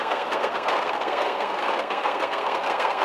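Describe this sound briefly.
Heavy rain drumming steadily on the metal roof of a VW Beetle, heard from inside the car.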